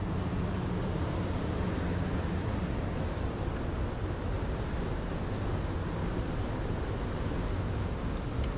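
Steady rushing of a fast-flowing river.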